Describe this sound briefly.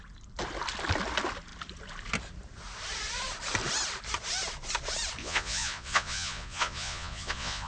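Water splashing and sloshing in irregular bursts, from a big hooked carp thrashing at the surface while it is played on a long feeder rod.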